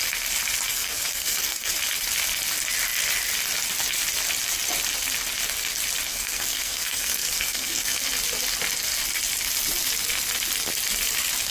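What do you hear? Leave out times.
Okonomiyaki and yakisoba sizzling on a hot plate.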